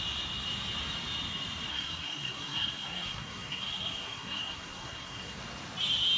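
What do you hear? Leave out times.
Busy Indian street traffic: motorcycles, auto-rickshaws and cars running past, with horns honking again and again over the engine rumble.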